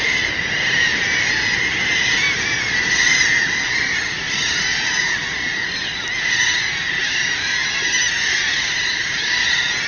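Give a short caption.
A large seabird colony calling: a dense, unbroken din of many overlapping cries at a steady level.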